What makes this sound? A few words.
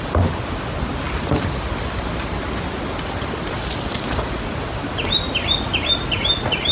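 garden tool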